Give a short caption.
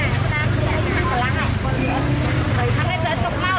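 Several people talking close by in overlapping voices, as at a busy market stall, over a steady low rumble.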